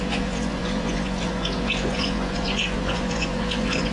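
Close-up eating sounds: fried chicken being chewed with small wet smacks and clicks of the mouth, scattered irregularly several times a second, over a steady low hum.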